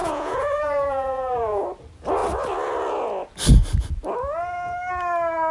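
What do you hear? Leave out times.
A cat giving a series of long, drawn-out yowling meows, four in all.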